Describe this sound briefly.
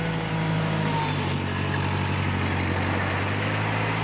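1958 Cockshutt 540's four-cylinder flathead engine idling steadily, heard up close, its speed shifting slightly a few times.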